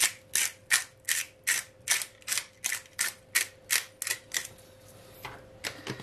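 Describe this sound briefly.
Hand-turned salt mill grinding sea salt.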